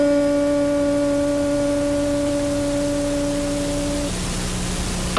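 Metal tuning fork struck and ringing with a steady pure tone and a fainter tone an octave above, cut off abruptly after about four seconds. A low steady hum runs beneath it, and a click comes near the end.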